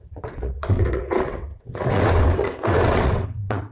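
Domestic electric sewing machine stitching a tuck in a few short runs, with brief pauses between them.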